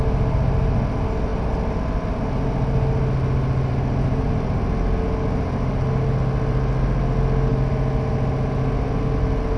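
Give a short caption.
Diesel engines of a 56-foot motor yacht running steadily at cruising speed: a constant drone with an even low hum, heard from inside the enclosed helm.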